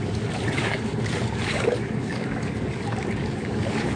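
Rush and slosh of swimming-pool water heard by a submerged camera, with louder swishes from a swimmer's strokes about a half and one and a half seconds in.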